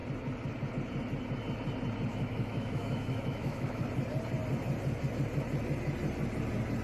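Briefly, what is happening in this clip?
Diesel engine of a ZDM3 narrow-gauge locomotive running at idle, a steady low throb that grows gradually louder.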